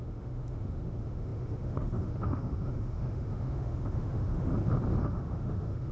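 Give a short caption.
Wind rumbling and buffeting an outdoor microphone, steady with gusts rising and falling.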